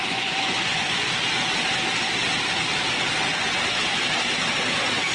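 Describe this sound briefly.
Sawmill band saw cutting lengthwise through a merbau log: a steady whine from the running blade over the hiss of the cut.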